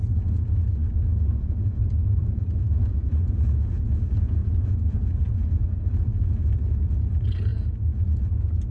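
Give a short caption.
Steady low rumble of a car driving on a gravel road, heard from inside the cabin.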